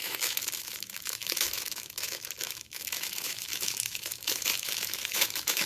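Thin clear plastic bag crinkling and crackling as fingers work at it and pull it open, with a brief pause about halfway.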